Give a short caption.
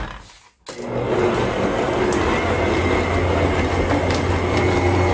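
A few knocks and clatter.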